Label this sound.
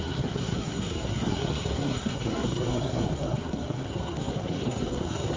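power drill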